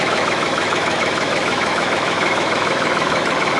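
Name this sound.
tractor engine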